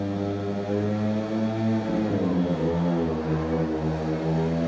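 Speedway motorcycles' single-cylinder 500cc methanol engines running on the track, their note dropping in pitch about two seconds in as the riders ease off, then wavering at a lower pitch.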